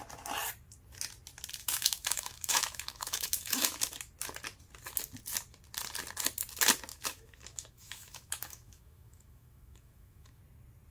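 A Panini Hoops basketball card pack wrapper being torn open and crinkled in the hands, in irregular rustling bursts that stop about eight and a half seconds in.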